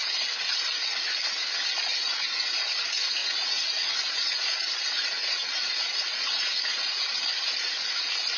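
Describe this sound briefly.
Steady, faint splashing and trickling of a small backyard pond's fountain falling into the water.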